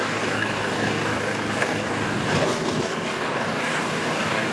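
Kubota LX2610 compact tractor's three-cylinder diesel idling steadily. A click comes just under two seconds in, and about halfway through the sound changes as the PTO is engaged and the Woods BrushBull 60 rotary cutter's blades spin up, the whole running pretty smooth on its new gearbox and driveshaft.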